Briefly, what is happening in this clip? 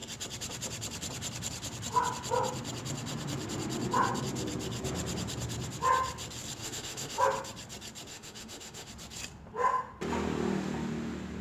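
Hand sanding of a motorcycle gear-indicator switch's copper contact against sandpaper, to rub down its deeply pitted face.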